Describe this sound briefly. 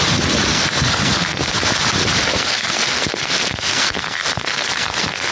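Steady rush of falling water from a waterfall.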